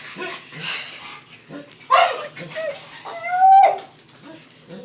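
A small dog in labour whimpering while straining to deliver a puppy: short whimpers, then one longer whine about three and a half seconds in that holds its pitch and drops off.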